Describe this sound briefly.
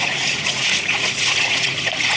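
Shallow river running over stones, with water splashing in uneven bursts as it is scooped and thrown over a motor scooter.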